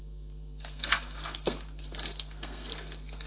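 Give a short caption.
Pages of a paper instruction booklet being turned and handled: scattered soft rustles and light taps.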